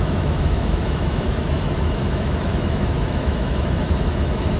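Steady road and engine noise heard from inside a moving car's cabin.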